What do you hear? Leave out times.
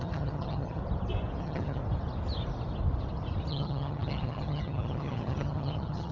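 Diesel engine of a 1982 Mack R-series dump truck idling steadily, with a few short bird chirps now and then.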